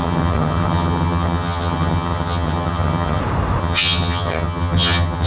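A few sharp metallic clinks and clicks, the loudest about four seconds in and two more within the next second, over a steady low rumble of background noise.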